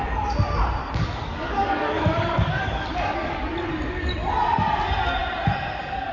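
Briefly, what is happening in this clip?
Volleyball rally in a large hall: the ball is struck again and again, each hit a sharp smack that echoes, while players shout calls to one another.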